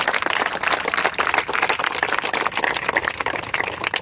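A crowd of people applauding, many hands clapping together.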